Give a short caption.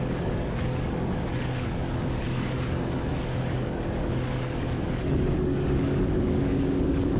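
Sea-Doo FishPro Trophy jet ski engine running at low speed.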